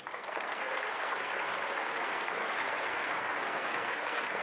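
Audience applause, coming in within the first half second and then holding steady.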